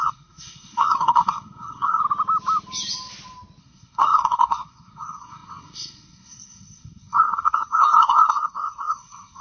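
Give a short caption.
Zebra dove (perkutut) cooing.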